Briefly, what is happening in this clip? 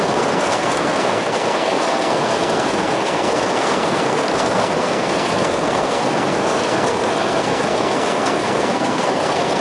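Train wheels running on the track at a steady speed: an even running noise that holds at one level throughout.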